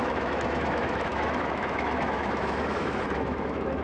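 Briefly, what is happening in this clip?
1910 Paterson touring car on the move, a steady loud rush of engine, road and wind noise heard from on board the open car.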